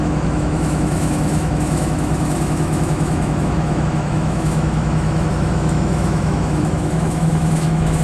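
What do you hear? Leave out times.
VDL SB200 Wright Pulsar single-deck bus running, heard from inside the saloon.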